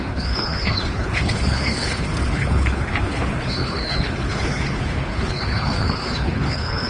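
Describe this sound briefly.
A narrow canal stream flowing steadily, a soft, even rush of water.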